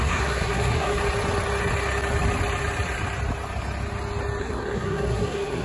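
Caterpillar hydraulic excavator's diesel engine idling steadily, a low rumble with a constant hum over it.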